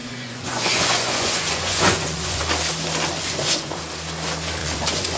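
Rustling of a fabric jacket being handled and pulled on, starting about a second in, over a steady low hum.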